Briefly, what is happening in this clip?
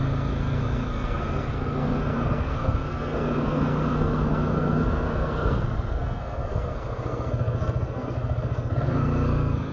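Motor scooter engine running under way.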